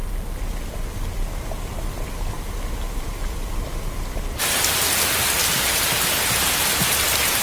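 Steady heavy rain, a dense even hiss that cuts in abruptly about halfway through. Before it there is only a low hum.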